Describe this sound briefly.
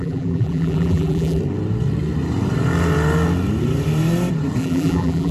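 Several compact cars' engines revving up and down at once, overlapping, with scattered knocks of car bodies hitting each other.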